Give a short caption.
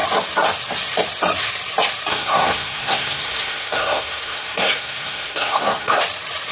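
Onions, tomatoes, green chillies and ginger paste frying in an aluminium kadai: a steady sizzle under the irregular scrape and clink of a metal spatula stirring against the pan.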